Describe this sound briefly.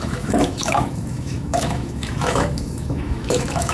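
Water poured in a thin stream into a pan of thick tomato-coconut masala and stirred in with a wooden spatula: soft splashing and dripping.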